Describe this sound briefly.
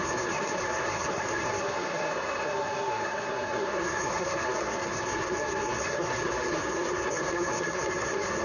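Milling machine spindle running a boring head.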